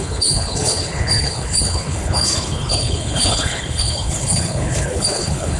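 Short high chirps repeating evenly, about two a second, from a small calling animal, over a low rumble of wind or outdoor background.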